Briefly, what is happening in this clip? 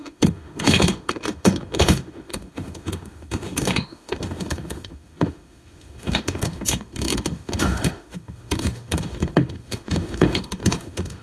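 Hand tools and bolt hardware clinking and knocking against a poly dump cart's plastic bed and steel frame as a bolt and locking nut are worked in: irregular sharp clicks, with a few louder knocks.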